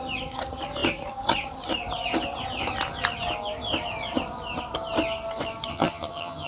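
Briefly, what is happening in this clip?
Chickens in the background: chicks peeping in a steady run of quick falling chirps, with lower hen calls beneath, and scattered light clicks.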